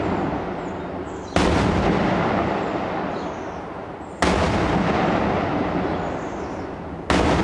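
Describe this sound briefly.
Daytime aerial firework shells bursting overhead.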